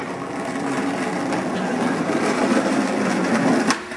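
Skateboard wheels rolling on rough pavement, a steady grinding rumble that builds and then drops away, followed near the end by a sharp clack of the board hitting the curb ledge.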